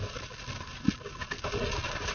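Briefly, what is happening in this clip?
Underwater sound heard through a camera housing: a steady fine crackle of clicks on the reef over low water rush from finning.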